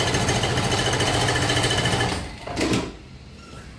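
PROSEW PS-1933B industrial walking foot sewing machine stitching a programmed decorative pattern stitch, its stepping motors driving a fast, even stitching rhythm. It stops a little over two seconds in, followed by a brief short mechanical sound.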